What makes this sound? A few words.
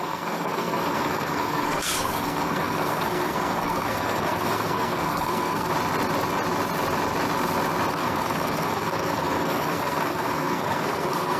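electric motor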